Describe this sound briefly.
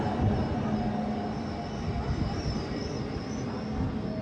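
Electric locomotive-hauled passenger train arriving alongside the platform.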